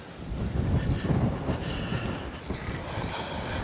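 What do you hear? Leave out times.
Wind gusting over the camera microphone.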